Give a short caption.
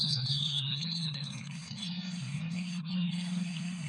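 Songbirds singing in woodland: a series of chirps and whistles.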